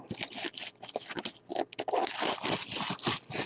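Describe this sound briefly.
Plastic shrink wrap being torn off a trading card box and crumpled.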